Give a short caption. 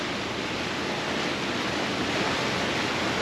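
Loud, steady rushing and churning of a ferry's propeller wash foaming astern, with the low hum of the ship's engines underneath.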